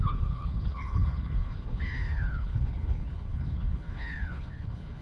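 Harsh bird calls, two falling cries about two seconds in and again a couple of seconds later, over a steady low rumble.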